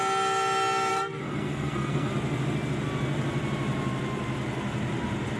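Diesel locomotive horn sounding a chord of several steady tones, cutting off about a second in; the locomotive's diesel engine then runs at idle with a steady low hum.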